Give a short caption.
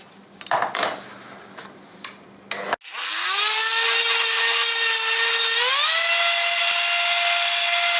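A pillar drill press running with a steady motor whine while its bit drills holes in a wooden block.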